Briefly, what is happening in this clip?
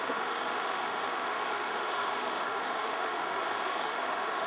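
Film projector running steadily: an even mechanical whir made of several fixed tones.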